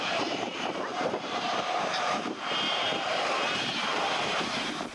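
Dense din of a Cape fur seal colony, many seals calling over one another with short pitched cries, mixed with surf washing over the rocks.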